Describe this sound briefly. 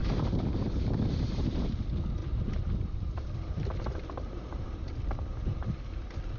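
Wind buffeting an action camera's microphone while riding a bicycle, with scattered clicks and rattles from the bike.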